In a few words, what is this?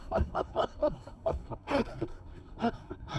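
laughter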